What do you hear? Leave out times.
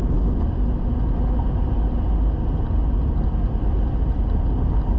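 Steady low rumble of a vehicle driving along a gravel dirt road: tyre and road noise mixed with engine drone, with a few faint ticks.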